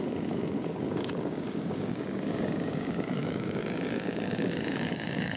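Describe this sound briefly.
Four-stroke glow engine (a Laser 150) of a 1:6 scale radio-controlled Hawker Hurricane model running in flight, its pitch rising and falling as the plane passes overhead.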